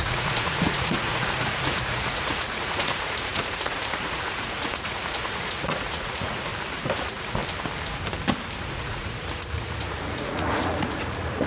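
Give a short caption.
Steady rain, with scattered sharp knocks and drops.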